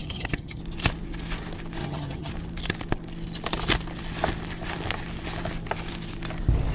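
Pressed blocks of gym chalk mixed with baby powder, corn starch and baking soda being broken and crushed in the hands: irregular crisp crunches and crackles with soft hissing as the powder crumbles and falls, over a steady low hum.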